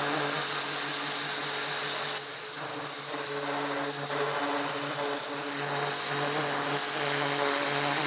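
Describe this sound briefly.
Güde GHD-225 electric pressure washer running, a steady motor-and-pump hum with the hiss of the turbo rotor nozzle's water jet blasting a wooden chair.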